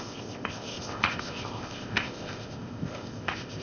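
Chalk writing on a blackboard: a faint scratching of the chalk, broken by four short, sharp taps as the chalk strikes the board at the start of strokes.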